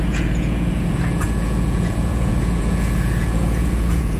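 A Colvic Sea Rover sailboat's inboard engine running steadily under motor, a constant low drone, with a few faint clicks over it.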